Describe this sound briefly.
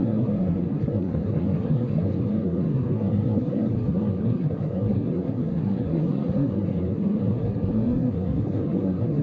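Airbus A319 jet engines at takeoff thrust heard from inside the passenger cabin during the takeoff roll: a steady, loud, low noise with the rumble of the wheels on the runway.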